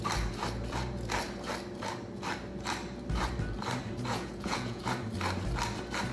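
Glass pepper mill being twisted by hand, grinding peppercorns: a steady run of ratcheting grinding clicks, about three a second.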